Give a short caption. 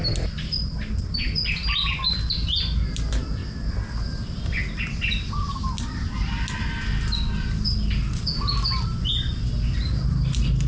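Small birds chirping and twittering all around.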